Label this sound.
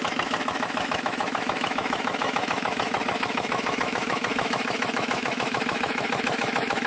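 toy engine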